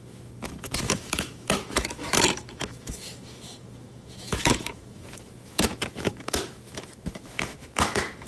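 Plastic DVD case being handled: a string of irregular sharp clicks and snaps as the disc is popped off the centre hub and the case is shut.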